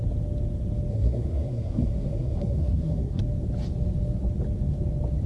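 Bass boat's bow-mounted electric trolling motor running: a steady low rumble with a thin, constant whine. A few faint clicks, the sharpest about three seconds in.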